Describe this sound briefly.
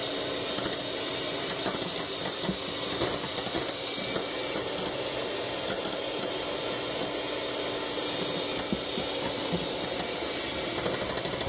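Electric hand mixer running steadily at high speed, its beaters whipping eggs to a froth in a stainless steel bowl.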